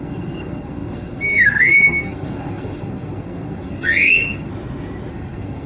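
Alexandrine parakeet whistling: one whistle that dips in pitch and rises again about one and a half seconds in, then a short rising whistle about four seconds in.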